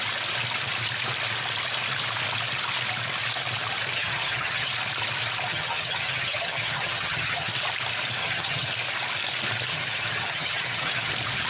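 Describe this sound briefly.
Small running stream of clear spring water trickling and flowing steadily.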